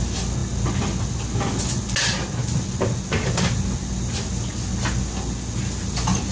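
One sharp knock, followed by a few lighter clicks and taps, over a steady low hum.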